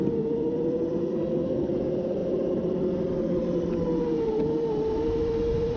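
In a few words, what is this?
electric ride-on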